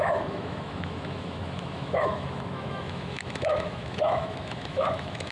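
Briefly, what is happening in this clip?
A dog barking repeatedly.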